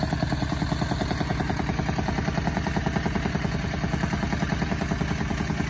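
Small petrol-engine soil compactor running steadily, beating the earth fill at a fast, even pulse of about ten strokes a second with a clattering edge.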